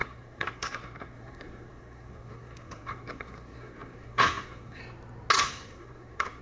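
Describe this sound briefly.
Scattered small clicks and taps of metal parts as a CPU water block's metal mounting plate is fitted down over threaded mounting posts around the processor socket.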